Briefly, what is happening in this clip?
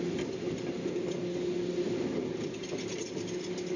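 Electric multiple unit running slowly out of the station, heard from inside its rear cab: a steady electric hum over rumbling wheel and rail noise, with occasional clicks as the wheels cross points and rail joints.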